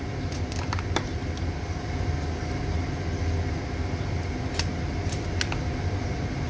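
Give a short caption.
Light metallic clicks and clinks of pliers on a car battery's lead terminal post, over a steady low rumble.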